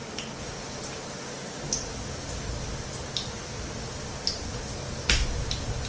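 Hot oil spitting and popping in irregular single clicks, a few a second, under batter patties frying in a pan. A low rumble builds partway through, and a sharp knock sounds about five seconds in.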